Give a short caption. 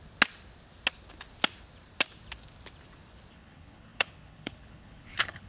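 A large curved knife chopping into the tough husk of a hand-held palmyra palm fruit.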